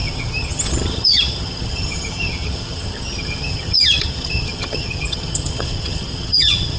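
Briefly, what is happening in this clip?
Wild songbirds calling.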